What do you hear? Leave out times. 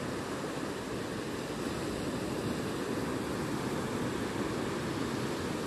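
Rough surf breaking on a beach.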